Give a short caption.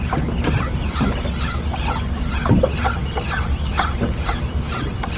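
Small boat on the sea: a steady low rumble with a few sharp knocks.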